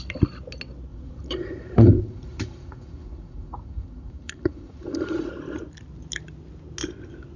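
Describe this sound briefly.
Chopsticks clicking lightly against an oyster shell and a glass sauce jar.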